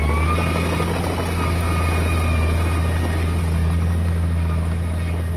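Diesel engine of earthmoving machinery running steadily under load: a deep, continuous drone with a faint whine that rises slightly about half a second in, then holds.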